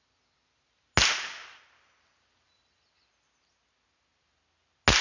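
Two .22 rimfire rifle shots about four seconds apart, heard from downrange near the target, each a sharp crack with a short echoing tail.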